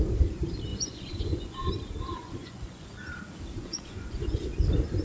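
Small birds chirping here and there over a low, gusting rumble of wind on the microphone.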